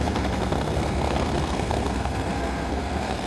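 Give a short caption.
Supercharged nitromethane V8 engines of Top Fuel dragsters running at idle with a steady, lumpy note.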